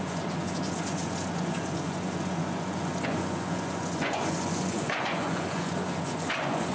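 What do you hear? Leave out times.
A fire hose stream hissing steadily against debris over a constant engine drone.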